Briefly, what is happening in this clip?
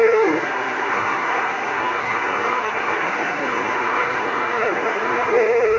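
Monport Onyx 55 W CO2 laser cutter running a cut.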